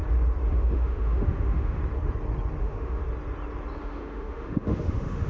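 Onewheel Pint electric board rolling over asphalt: a steady low rumble from the tyre on the road, with a faint steady hum from the hub motor. A short knock about four and a half seconds in.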